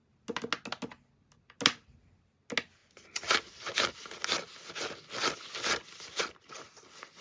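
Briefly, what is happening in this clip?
US paper banknotes counted by hand: quick runs of crisp flicks as each bill is thumbed off the stack, with short pauses between runs.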